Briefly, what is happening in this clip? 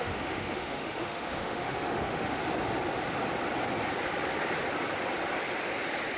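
Surf breaking and washing up a sandy beach.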